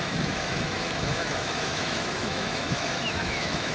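Outdoor field sound of a group of people: indistinct voices over a steady rushing noise.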